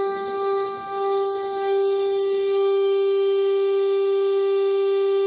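STL-10 rotating outdoor warning siren sounding a steady single tone at full speed during a tornado siren test. Its loudness dips briefly about half a second in as the rotating horns turn away, then holds steady.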